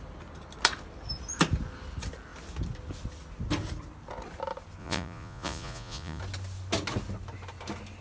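Heavy truck's diesel engine idling with a steady low hum, with several sharp knocks and clicks over it.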